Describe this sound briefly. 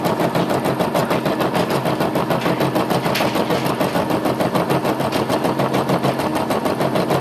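Brother SE425 embroidery machine stitching steadily, a fast, even needle rhythm as it sews out an embroidery design through quilted fabric in the hoop.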